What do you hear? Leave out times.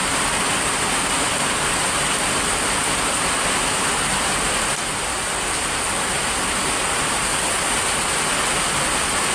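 Steady rain falling, an even hiss with no let-up, with a few faint light knocks.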